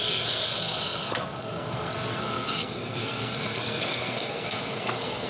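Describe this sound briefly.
Steady hum and hiss of running IMAX 70mm film projection equipment, with a few light clicks and taps as film is threaded by hand into the projector.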